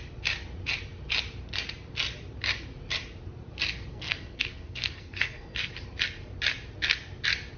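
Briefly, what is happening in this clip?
Hand-twisted black pepper grinder grinding peppercorns.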